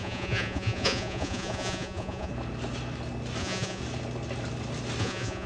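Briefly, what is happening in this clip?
Steady low hum with scattered soft rustles and clicks of kitchen items being handled, such as a bread bag being opened and bread taken out.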